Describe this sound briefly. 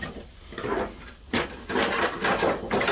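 Plastic action figure and its packaging being handled: irregular clicks, taps and rustling.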